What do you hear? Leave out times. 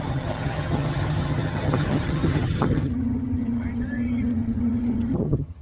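Wind rushing on the microphone over boat motor and water noise on a lake.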